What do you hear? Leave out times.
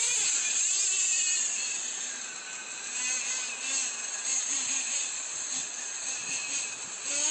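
Nitro engine of a Traxxas Revo RC monster truck running at high revs, a shrill whine that climbs and falls again and again as the throttle is worked.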